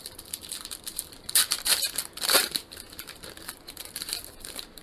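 A Topps Chrome trading-card pack's foil wrapper being torn open and crinkled by hand. It gives an irregular crackling, with a few louder rips between about one and a half and two and a half seconds in.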